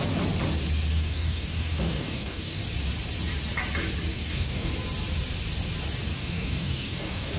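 A steady hiss and low hum run throughout. Over them are a few light knife taps on a plastic cutting board in the first two seconds, and a soft clatter about four seconds in as cut onion is scraped onto a steel plate.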